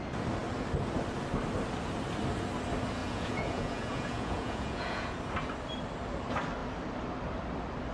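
Hiroshima Electric Railway streetcar no. 813 rolling slowly in over the track and points, steel wheels on rail. There are a few brief wheel squeals around the middle and a sharp clank about six seconds in.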